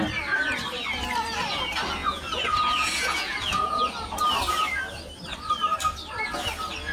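A flock of chickens, hens and young chicks, calling while feeding. Many quick high falling peeps from the chicks run over lower clucking from the hens.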